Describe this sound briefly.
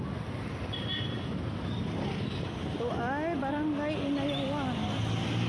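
Wind buffeting the microphone of a moving motorcycle, over the running engine and street traffic.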